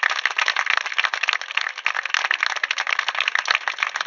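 A group of people applauding: many hands clapping at once, fast and uneven.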